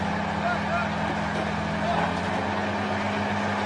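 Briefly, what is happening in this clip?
A heavy truck's diesel engine running steadily, with a constant low drone under a wash of noise. Indistinct voices of onlookers are heard behind it.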